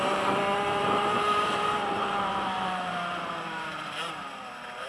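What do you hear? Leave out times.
Blata pocket bike's small two-stroke engine revving high and dropping back over and over as it is ridden hard through corners.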